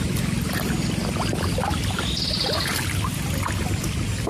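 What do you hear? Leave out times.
Forest stream flowing, with scattered splashes and knocks from work damming it for a bamboo fish trap. Birds chirp on and off throughout.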